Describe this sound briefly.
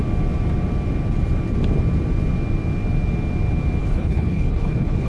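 Airliner cabin noise: a steady, loud deep rumble from the engines and air, with a few faint steady hums above it.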